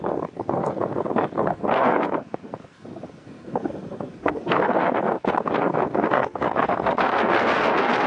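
Wind buffeting the camera microphone in gusts, cutting in abruptly just after the start, easing briefly about two and a half to three and a half seconds in, then loud again.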